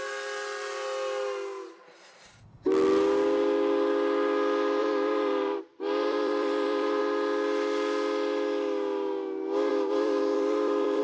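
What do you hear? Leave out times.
Chime steam whistle blowing, several notes sounding together over a hiss of steam.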